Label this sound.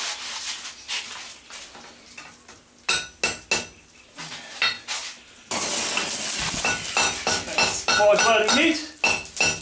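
hammer on anvil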